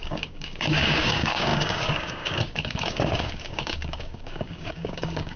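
Folding knife slitting the packing tape on a cardboard shipping box, then the tape and cardboard flaps being pulled and handled: scratchy rasps, crackles and small knocks, with the longest rasp about half a second in.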